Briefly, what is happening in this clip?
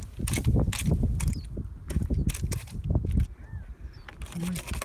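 Footsteps crunching irregularly on rocky desert gravel, over a constant low rumble on the microphone.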